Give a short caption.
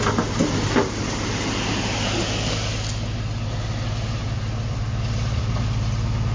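Dump truck tipping a load of earth and stones.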